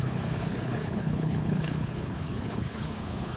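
Steady road traffic: the continuous low hum of passing vehicle engines, with no pauses.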